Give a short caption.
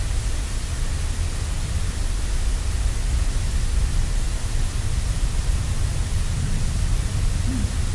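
Steady noise: a constant hiss over a heavier low rumble, with no distinct knock, footfall or call standing out.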